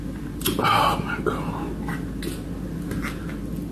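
A woman's breathy, whispered exclamation about a second in, followed by a few faint short clicks over otherwise quiet room tone.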